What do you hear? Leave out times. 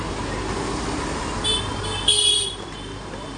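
Steady street traffic noise.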